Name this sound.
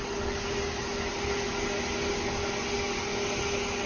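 pottery wheel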